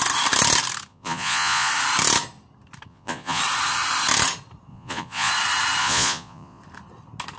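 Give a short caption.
Cordless impact wrench spinning on and tightening a van's wheel nuts to refit the wheel, in short runs.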